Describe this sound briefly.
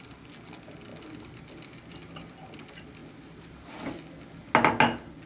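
A metal ladle stirs boiling jaggery payasam in a metal pot.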